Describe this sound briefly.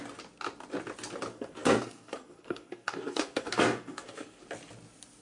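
Rummaging in a cardboard advent calendar box.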